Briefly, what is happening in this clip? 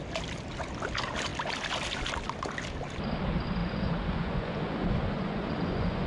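A fish thrashing in a landing net at the water's surface.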